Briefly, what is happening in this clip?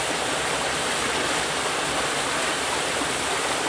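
Mountain stream rushing over boulders in a small cascade: a steady, loud rush of water.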